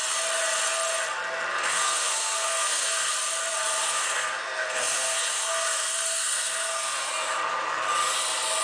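A lathe-type cutting tool scrapes a light cut across the rim of a slowly turning cast-iron engine flywheel, with a steady whine from the DC drive motor and gearbox underneath. The scrape dips briefly about every three seconds; the cut runs smoothly, without chatter.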